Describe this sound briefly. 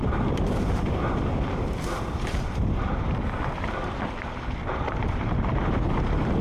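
Wind buffeting a helmet-mounted camera's microphone on a fast mountain bike descent, mixed with the rumble of the tyres on a dirt trail.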